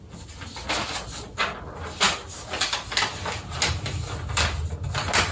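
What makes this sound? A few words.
paper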